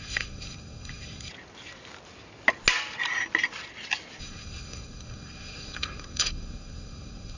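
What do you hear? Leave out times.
Agawa folding bow saw being unfolded and assembled by hand.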